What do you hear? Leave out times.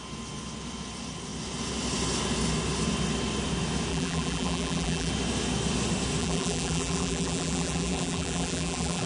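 Nilfisk Advance ES400 XLP self-contained carpet extractor running steadily as it cleans carpet.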